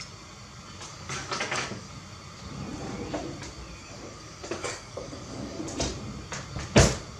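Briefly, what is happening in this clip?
Scattered clinks and clunks of kitchen utensils and cookware being handled, a dozen or so separate knocks.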